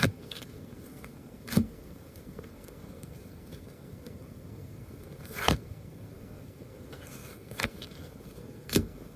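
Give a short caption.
Topps trading cards being flicked through by hand.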